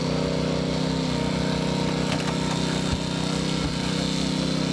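Small gasoline engine of a hydraulic rescue-tool power unit running steadily under load, driving the cutters and spreaders, with a few short sharp cracks about two to four seconds in.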